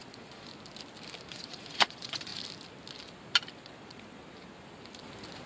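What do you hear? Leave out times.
Plastic wrapping rustling in two short bursts as a wrapped bunch of green onions is handled, with two sharp clicks in between.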